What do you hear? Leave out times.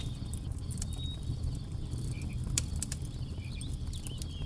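Wood campfire crackling and popping over a steady low rumble of burning, with a few sharper pops standing out. Insects chirp in short repeated calls in the background.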